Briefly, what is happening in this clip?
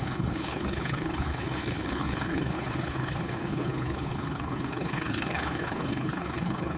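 Large twin-engine rescue helicopter hovering low, its rotor and turbine noise steady throughout.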